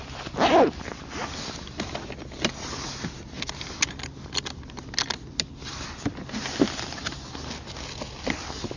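Clothing rustle and scattered small clicks and knocks of gear being handled at a plastic ice-fishing seat box, with a louder scraping rustle a little under a second in. Near the end a thermos is lifted out of the box.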